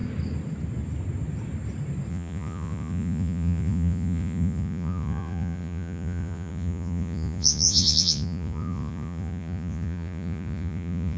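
Black-winged flycatcher-shrike (jingjing batu) giving one short, rapid, high-pitched trill of about six notes a little past two-thirds of the way through. Faint, lower short bird notes come and go in the background.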